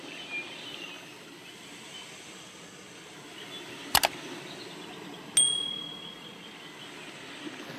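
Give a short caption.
Steady ambient background noise that swells and fades.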